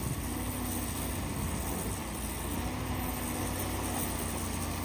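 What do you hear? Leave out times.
Komatsu PC450LC hydraulic excavator's diesel engine working under load.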